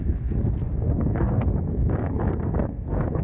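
Wind buffeting the camera microphone: a loud, low, gusting noise that rises and falls.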